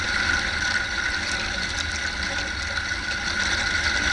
Utena, Lithuania, dried leaves - dried leaves in wind
contact microphone attached to the young oak tree - listen how vibration from dried leaves in wind comes through the branches